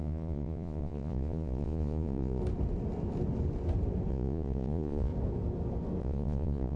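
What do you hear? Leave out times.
Narrow-gauge passenger train running, heard from inside a carriage: a loud, steady rumble of wheels on track with a constant hum.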